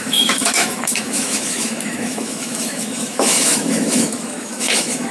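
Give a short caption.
A perforated steel ladle knocks against an aluminium pan a few times during cooking over a wood fire on a clay stove. There are short bursts of hiss and crackle between the knocks.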